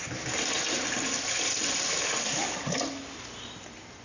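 Kitchen faucet running cold water into a stainless steel stockpot of blanched blueberries in the sink: a steady hiss of filling water that stops about three seconds in.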